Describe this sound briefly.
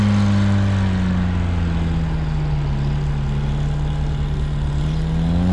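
Front-end loader engine working through a loading cycle, its revs rising and falling as the machine backs off, fills its bucket with loam and drives back toward the truck.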